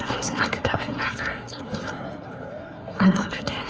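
Hushed, whispered film dialogue between young women, with a louder word about three seconds in.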